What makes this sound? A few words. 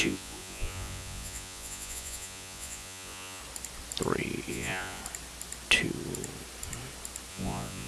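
computer mouse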